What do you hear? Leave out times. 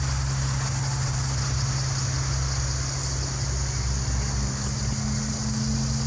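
Steady high chirring of an insect chorus, with a steady low hum underneath.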